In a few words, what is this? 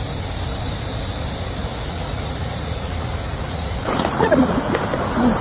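insects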